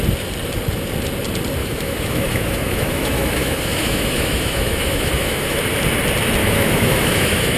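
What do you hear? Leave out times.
Steady wind rumble on the microphone and road noise from a bicycle riding along a street.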